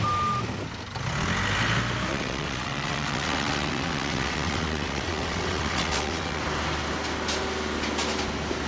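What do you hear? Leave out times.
A backhoe loader's diesel engine running as it works a coal pile, its pitch rising and falling with the load.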